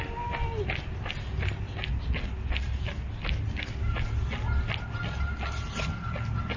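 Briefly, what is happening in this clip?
Footsteps of a person walking at an even pace on a concrete path, a steady run of regular steps.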